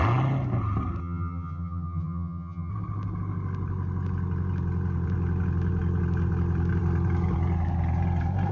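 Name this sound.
car engine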